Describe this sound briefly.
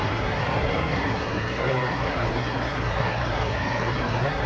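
A steady low mechanical rumble and hum under a constant even hiss, with no strokes or changes.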